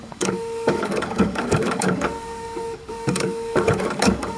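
Electric sewing machine sewing a blanket stitch slowly around a small appliqué shape: a steady motor whine with sharp clicks of the needle and feed, stopping briefly between short runs of stitches.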